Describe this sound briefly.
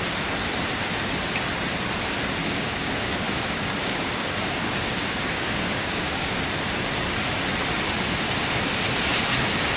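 Steady rain falling on a wet surface, an even hiss of drops.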